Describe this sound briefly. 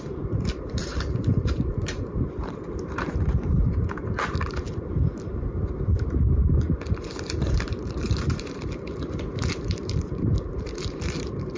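Hands unwrapping a Blu-ray case: plastic shrink wrap crinkling and tearing, with scattered sharp clicks and low bumps as the case and its contents are handled.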